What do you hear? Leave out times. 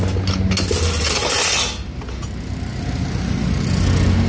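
Manual lever bench shear cutting galvanized sheet steel: sharp metallic clicks and shearing strokes.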